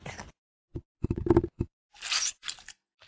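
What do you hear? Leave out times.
Glassware handling while drinks are made: clinks on a glass tumbler, dull thuds as a muddler crushes cherries in the glass, and ice cubes clattering into the glass with a ringing clink.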